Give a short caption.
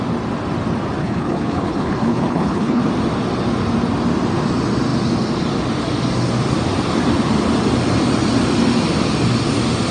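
Taiwan High Speed Rail 700T trainset pulling out of the station, its running noise growing steadily louder as it gathers speed.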